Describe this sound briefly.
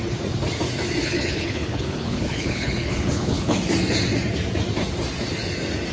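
Double-stack intermodal freight cars rolling past close by: a loud, steady low rumble with wheels clicking over the rail joints.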